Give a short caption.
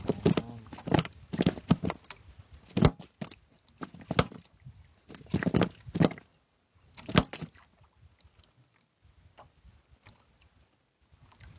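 Nylon fishing handline being hauled in hand over hand: repeated rustling and scraping of the line in bursts, with irregular sharp clicks and knocks.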